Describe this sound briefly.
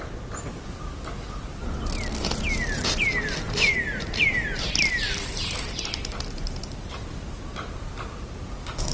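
Bird chirps: two runs of five or six short, quickly falling whistles.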